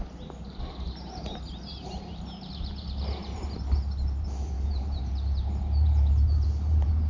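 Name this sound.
bird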